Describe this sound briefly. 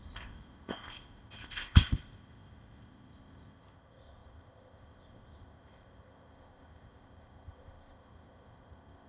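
A few rustles and knocks of wood.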